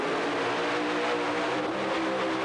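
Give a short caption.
Supercharged engine of a 1923 Altered T super modified two-wheel-drive pulling truck running hard at high revs as it drags the weight sled.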